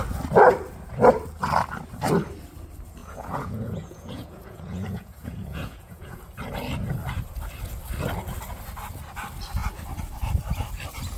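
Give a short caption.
Dogs, a Rottweiler and a Staffordshire bull terrier, barking during rough play. The short barks come in clusters.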